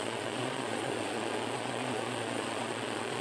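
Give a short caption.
Steady background hiss with a low hum running under it, unchanging throughout, with no distinct events.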